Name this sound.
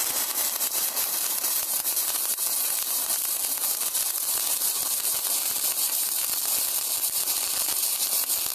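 welding arc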